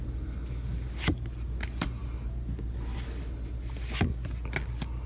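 Pokémon trading cards being flipped through one at a time in the hands: four short crisp snaps of card against card and a soft sliding rustle, over a faint low hum.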